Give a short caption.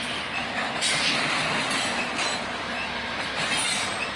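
Union Pacific double-stack container train rolling past: a steady rumble and clatter of wheels and cars, with faint wheel squeal.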